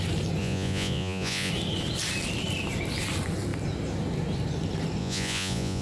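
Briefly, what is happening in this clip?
Outdoor ambience: a few short bird chirps and a wavering bird call over a low, steady hum.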